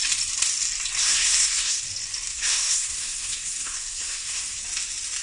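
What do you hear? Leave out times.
Threadfin fish fillet sizzling and crackling as it pan-fries in hot oil.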